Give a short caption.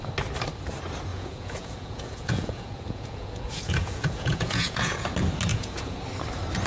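A leather parking brake boot being worked by hand over a plastic handbrake handle.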